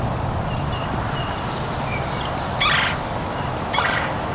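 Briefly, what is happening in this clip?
Outdoor ambience of small birds chirping over a steady low rumble.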